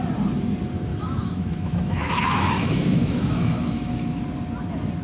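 A steel roller coaster train running along its track, a steady low rumble that swells to a brief rushing burst a little over one and a half seconds in.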